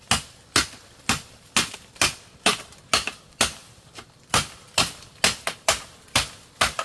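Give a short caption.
Machete chopping into a green bamboo stem.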